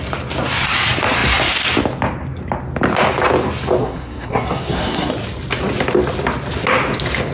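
Cooked penne pasta being scooped out of an aluminium foil pan and tipped into a stainless steel mixing bowl. A second or so of rustling near the start, then a run of light, irregular clicks and knocks as the serving spoon and the pasta hit the metal bowl.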